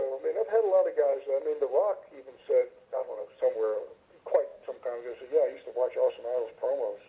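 A man talking over a telephone line, his voice thin and narrow, with short pauses between phrases.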